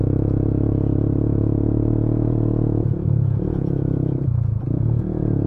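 Motorcycle engine running at low speed over a rough, stony dirt track, with clatter and rattling from the bike over the bumps. The engine note changes a few times midway as the throttle is worked, and the sound cuts out completely for a moment near the end.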